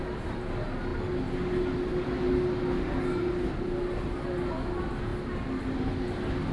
In the station platform
Sony PCM D50+ Soundman OKM II
New Taipei City, Ruifang District, 民權街鐵路巷8號